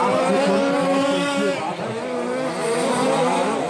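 Several radio-controlled short course trucks racing, their motors whining and rising and falling in pitch as they speed up and slow down.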